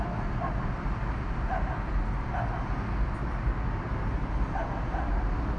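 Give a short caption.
A dog barking on and off, a handful of short barks over a steady low rumble of city noise.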